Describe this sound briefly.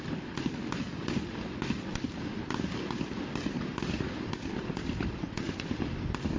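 Fireworks display.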